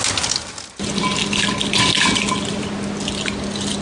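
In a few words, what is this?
pine cones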